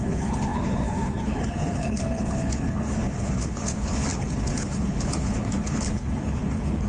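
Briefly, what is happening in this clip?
N700-series Shinkansen heard from inside the passenger car while running at speed.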